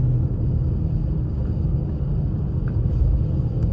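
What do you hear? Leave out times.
A car driving on a snow-covered road, heard from inside the cabin: a steady low rumble of engine and tyres, its hum shifting in pitch a few times, with a few faint clicks.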